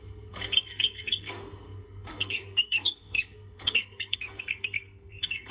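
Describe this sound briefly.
White-eared bulbul singing.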